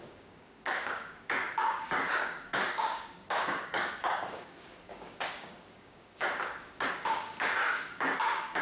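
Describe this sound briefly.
Table tennis rally.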